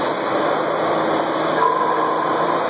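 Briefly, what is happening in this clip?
Milling cutter roughing the bore of a steel crankshaft half-shell on a heavy machine spindle: a steady cutting and machining noise during heavy material removal, with a few held tones that shift through the pass.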